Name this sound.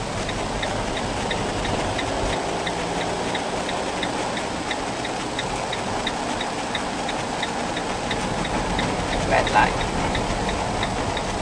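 turn signal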